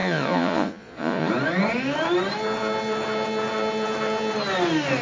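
NEMA 23 stepper motor driving the X axis of a Sieg X3 mill on a CNC conversion, whining with the feed: its pitch falls as the table slows to a stop about a second in, then rises as it speeds up the other way, holds steady, and falls again near the end. It has a bit of chatter when it starts, which the owner isn't sure is normal.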